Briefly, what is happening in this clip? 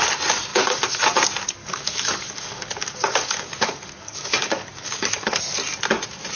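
Brass incense burner being scrubbed by hand in a plastic basin with salt and vinegar: irregular scratchy rubbing with many short clinks and knocks of the brass against the basin.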